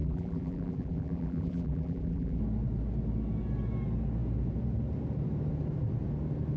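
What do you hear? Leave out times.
Car engine and road noise heard inside the cabin while driving: a steady low rumble whose engine note shifts a few times.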